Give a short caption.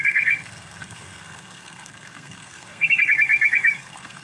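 Yellow-vented bulbul (trucukan) calling.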